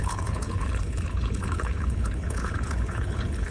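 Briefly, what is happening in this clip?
Water pouring from a stainless steel kettle into a ceramic mug: a steady trickling stream filling the cup, over a low steady hum.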